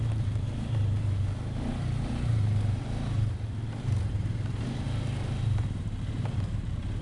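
ATV engine running close by at trail speed, a steady low note that swells and eases every second or so with the throttle.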